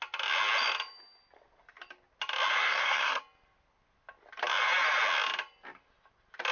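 Recoil pull-starter of a 79.5 cc generator engine pulled four times, each pull a raspy mechanical whirr of about a second, roughly every two seconds. The engine spins over while the valve train stays still, which the owner takes as a sign that the crank and cam are not connecting.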